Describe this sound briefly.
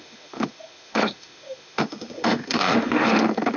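Lego spinning tops and loose plastic Lego pieces clattering in a Lego battle stadium: a run of sharp plastic clicks and knocks.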